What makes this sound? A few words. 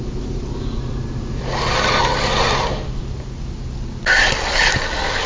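fishing reel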